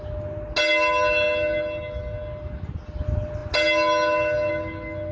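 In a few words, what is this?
church bell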